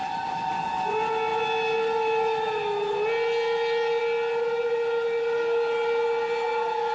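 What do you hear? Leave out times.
Several steam locomotive whistles blowing together in a long, loud chord of overlapping steady tones.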